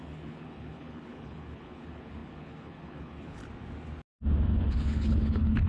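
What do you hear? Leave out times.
A steady low hum of workshop background noise with a few faint clicks and taps of metal, as channel-lock pliers snug a threaded piece into a power steering control valve sleeve.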